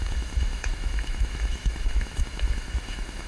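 Wind buffeting the microphone as a steady low rumble, with a single sharp click about a second in.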